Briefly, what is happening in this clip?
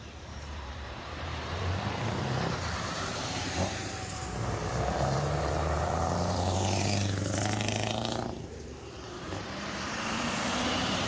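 A convoy of heavy lorries passing one after another, their diesel engines swelling as each goes by and dying away, with revving and gear-change pitch glides.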